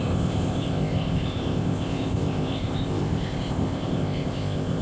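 Steady, low, droning rumble of a boat's engines, with an even hiss over it.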